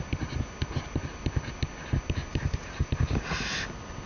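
Stylus tapping and scraping on a drawing tablet while a word is handwritten: a run of short, irregular clicks, several a second, with a brief hiss near the end.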